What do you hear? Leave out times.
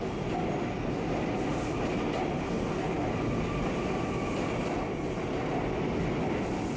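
R179 subway train pulling into an underground station and slowing to a stop. Its cars pass close by with a steady, loud rumble of wheels on rail, scattered clicks, and thin high whining tones.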